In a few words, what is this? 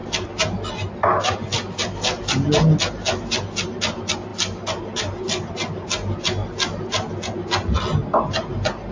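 knife chopping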